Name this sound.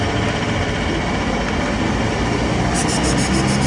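cat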